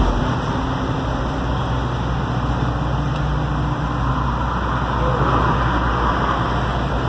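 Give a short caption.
Car engine idling steadily, heard from inside a car's cabin.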